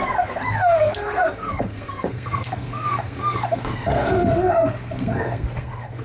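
German Shorthaired Pointer puppy whimpering in a run of short, high-pitched, arching whines, several a second at first and fewer toward the end, in distress at having its nails clipped. A couple of sharp clicks sound between the whines.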